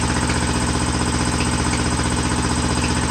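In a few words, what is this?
air blow gun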